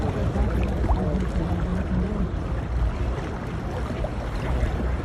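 Fast-flowing river water rushing steadily, with a deep low rumble under the hiss.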